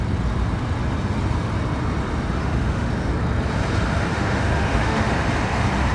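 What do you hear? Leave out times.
Steady low background rumble.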